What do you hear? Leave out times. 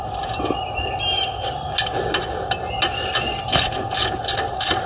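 Socket ratchet clicking in quick runs as bolts are tightened on the engine of a 1991 Firebird 3.1 V6, with short pauses between the runs.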